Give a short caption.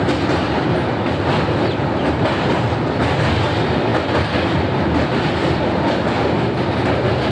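Himgiri Express passenger train running at speed over a steel truss bridge, heard from an open coach doorway: a loud, steady rumble and clatter of wheels on the rails.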